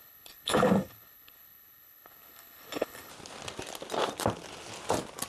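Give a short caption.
Crinkling and rustling of plastic packaging being handled.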